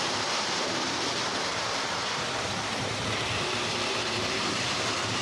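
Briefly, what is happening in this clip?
Hornby Class 43 HST model train running fast around the layout: a steady rushing of its motor and wheels on the track, swelling and fading as it laps the circuit.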